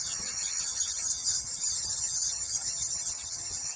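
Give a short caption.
Airbrush hissing steadily as it sprays a thin coat of red paint, over a steady low hum.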